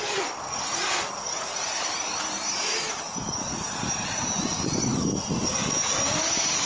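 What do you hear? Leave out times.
Electric motors of a small radio-controlled aircraft whining overhead, the pitch sweeping up and down as it passes.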